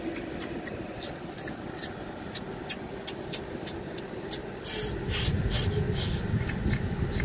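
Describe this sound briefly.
Freight train cars rolling past a grade crossing.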